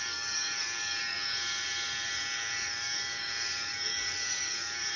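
Philips BT3221/15 cordless beard trimmer running with a steady buzz, its titanium blade drawn over the stubble on the jaw and neck with no comb fitted.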